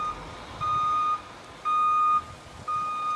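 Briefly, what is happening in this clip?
Backup alarm of a CCC Integrated Rear Loader garbage truck beeping as the truck reverses.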